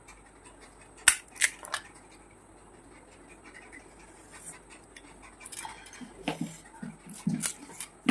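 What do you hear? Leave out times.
Eating panipuri close to the microphone.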